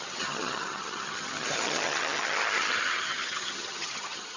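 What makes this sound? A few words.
ocean waves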